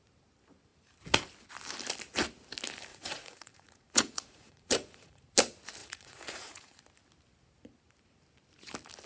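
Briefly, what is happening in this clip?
Hands squeezing and kneading glossy slime: sticky, crackling squelches with sharp pops, in three bouts separated by short pauses.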